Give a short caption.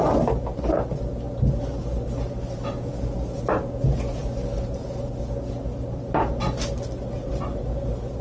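Rolling pin and plastic cling film on a marble countertop as shortbread dough is rolled out between two sheets of film: crinkling and rubbing of the plastic with scattered sharp knocks.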